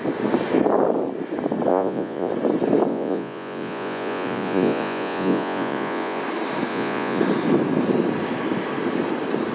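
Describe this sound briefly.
D&SNG narrow-gauge steam locomotive No. 493 standing at work, with a steady high whine over a pulsing mechanical sound.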